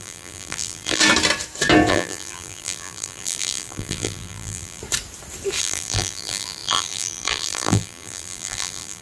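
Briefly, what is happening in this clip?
A dozen or so sharp blows of a hand tool on wood, at uneven intervals, as work goes on building a hut.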